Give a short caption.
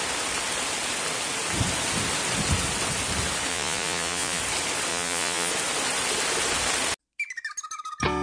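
Steady rain falling on open water, an even hiss.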